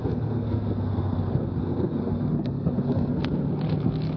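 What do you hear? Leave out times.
Wind rushing over a car's front-bumper camera at 70 to 85 mph, with the car's engine note underneath rising and falling as it accelerates and slows.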